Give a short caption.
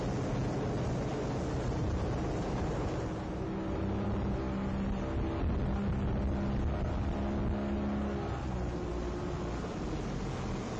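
Loud, steady rushing of wind and spray over an open inshore lifeboat under a hovering Sea King helicopter, with a low engine hum underneath.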